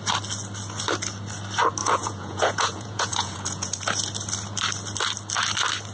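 Clear plastic bag crinkling and crackling in short irregular bursts as it is handled and opened by hand.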